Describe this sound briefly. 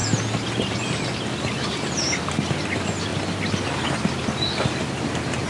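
Small birds chirping in the background over a low steady hum, with faint, irregular hoof thuds of a horse gaiting in arena sand.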